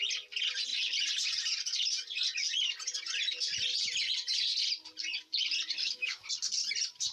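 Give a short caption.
Many small birds chirping and twittering continuously, a dense chorus of short high calls with an occasional falling whistle-like note. Occasional soft low thumps sound beneath it.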